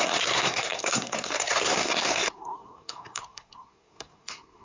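Clear plastic wrapper crinkling as it is pulled off a chocolate muffin, stopping abruptly about two and a half seconds in, followed by a few faint taps.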